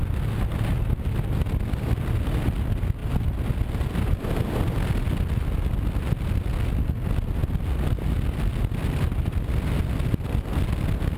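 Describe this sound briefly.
Honda CB500X's parallel-twin engine running steadily while the motorcycle cruises at road speed, under heavy wind rush on the microphone.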